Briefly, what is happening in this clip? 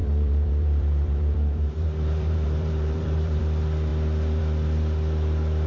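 Boat outboard motor running steadily at cruising speed as the boat travels.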